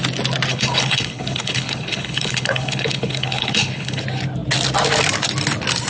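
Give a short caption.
Paper liners rustling and crinkling while metal cookie tins are handled.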